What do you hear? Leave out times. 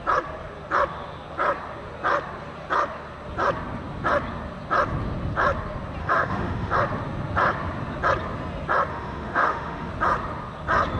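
Working dog barking steadily at a helper in a hiding blind: the IPO protection-phase hold and bark, where the dog has found the helper and guards him by barking without biting.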